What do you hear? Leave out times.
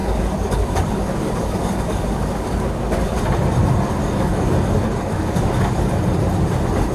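Passenger train coaches running along the track, heard from an open doorway.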